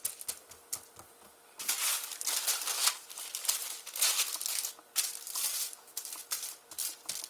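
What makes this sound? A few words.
parchment paper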